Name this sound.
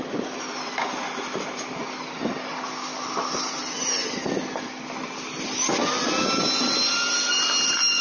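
cordless drill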